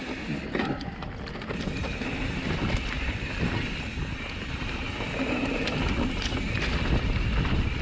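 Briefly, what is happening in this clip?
Mountain bike riding fast down dirt singletrack: tyres rolling over dirt, with the bike rattling and knocking over bumps and roots. A low wind rumble on the microphone runs under it.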